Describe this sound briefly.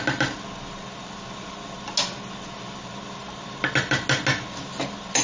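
Wooden spatula knocking and scraping against a stainless-steel pan while stirring cooked rice with vermicelli.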